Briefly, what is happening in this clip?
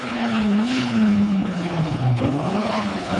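Rally cars' engines run at full throttle on a stage, their pitch climbing and dropping again and again through gear changes and lifts for corners. The first pass is the Peugeot 208 R2B.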